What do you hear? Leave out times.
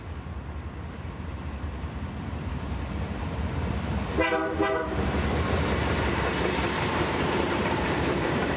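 BNSF freight train approaching.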